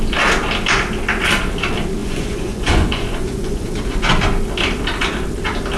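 Irregular small clicks and scrapes of a metal toggle bolt with spring-loaded butterfly wings being handled and fitted at a hole in drywall, over a steady low hum.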